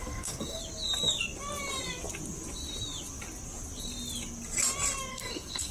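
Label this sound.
cat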